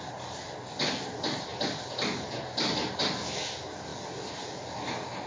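Cloth duster wiping a whiteboard: a series of faint, short rubbing strokes, several in quick succession in the middle and one more near the end.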